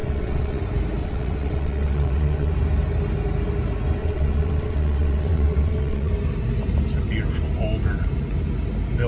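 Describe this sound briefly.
Steady low road and engine rumble of a car driving slowly, heard from inside the cabin.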